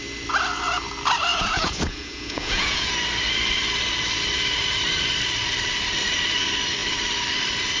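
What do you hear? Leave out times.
Radio-controlled off-road truck's motor and gears whining as it drives over rough ground, the whine rising and falling with speed.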